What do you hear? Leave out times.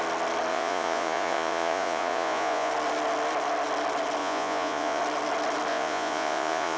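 Suzuki RMX250S 250cc two-stroke dirt bike engine running under way, loud and steady.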